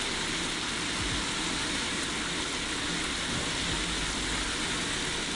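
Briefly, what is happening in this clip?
Corn tortilla chips sizzling in hot oil in a cast-iron skillet.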